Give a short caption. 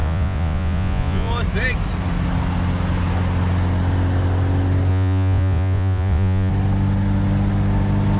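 Cabin sound of a 1979 Alfa Romeo Alfetta 2.0 cruising at motorway speed: a steady engine drone under tyre and road noise, its pitch drifting slightly as the speed changes. The car is running smoothly, without vibration, on newly fitted driveshaft couplings.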